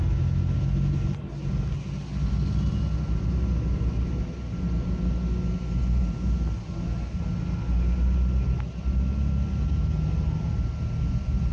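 Cars passing on the road over the bridge: a low engine and road rumble that swells and eases several times. A faint steady high whine runs underneath, with a couple of short clicks.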